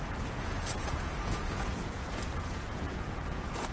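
Steady low rumble of outdoor background noise, wind on the microphone and distant traffic, with two brief sharp taps, one about half a second in and one near the end.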